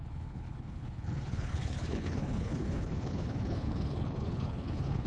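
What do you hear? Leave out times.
Steady low rumble of a vehicle travelling over a rough, unpaved dirt road, road and wind noise.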